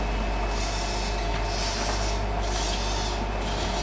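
Servo motors of a small humanoid robot whirring in repeated short spells, about one a second, as it shifts its legs and body to climb steps.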